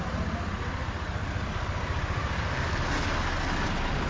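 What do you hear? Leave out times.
Road traffic: engines running steadily with vehicles passing close by.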